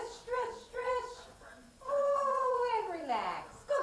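A dog vocalising: three short pitched whines, then about two seconds in one long whine that slides down in pitch.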